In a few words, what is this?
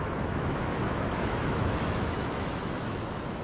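car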